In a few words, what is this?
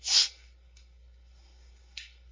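sneeze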